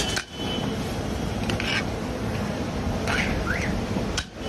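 A metal serving ladle scrapes and clinks against the inside of a large metal biryani pot while rice is scooped into a paper box. Underneath runs a steady hum of street noise. Two short sharp clicks come about half a second in and again near the end.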